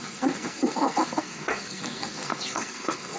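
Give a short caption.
A flock of domestic hens clucking in short, repeated calls while they feed, with many quick taps of beaks pecking at grain on the ground.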